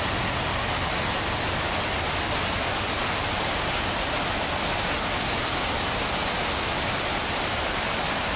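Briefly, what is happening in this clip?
Kootenai River pouring over Kootenai Falls and through its rapids, swollen with fast snowmelt: a loud, steady rush of whitewater.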